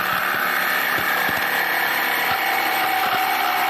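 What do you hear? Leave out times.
Ingco 650 W corded jigsaw running and cutting wood.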